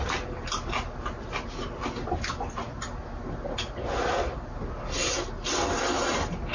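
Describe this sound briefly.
Instant ramen noodles being slurped in loud bursts, two or three in quick succession several times over, with quieter chewing and wet mouth clicks between.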